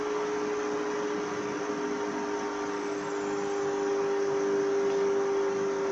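A steady hum holding one pitch, over a constant background hiss.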